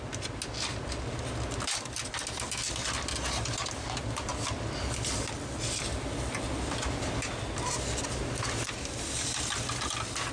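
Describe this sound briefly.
Plastic housing of a Honeywell HW-690 window fan being handled and pulled apart by hand: repeated clicks, knocks and plastic rubbing over a steady low hum.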